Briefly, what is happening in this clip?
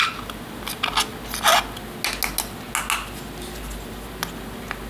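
A thin metal tool scraping and picking pressed eyeshadow out of a small plastic compact.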